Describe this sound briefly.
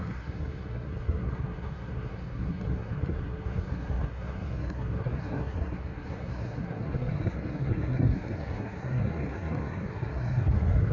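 Heavy yard equipment's diesel engine running steadily.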